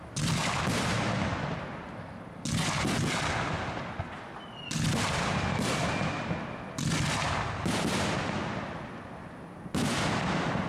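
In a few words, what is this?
fireworks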